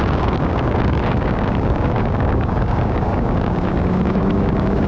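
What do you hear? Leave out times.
Infiniti G37S's 3.7-litre V6 pulling hard on track, its note rising and falling with the throttle. Heavy wind rush on the camera microphone largely buries the engine.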